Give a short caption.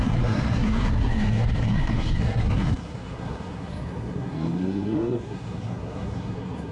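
Small- to mid-displacement motorcycle engine revving up and dropping back again and again as it is ridden in short bursts of acceleration and braking, over a steady noise haze.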